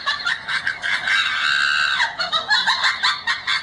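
Shrill, rapid cackling laughter in quick honking bursts, thin and tinny, with one longer held squeal about midway.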